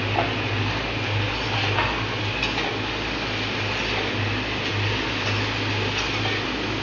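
Mushrooms and broccoli frying in a kadai over a gas flame with a steady sizzle. Occasional sharp clicks and knocks of utensils against the pan and counter come through, the loudest near the end.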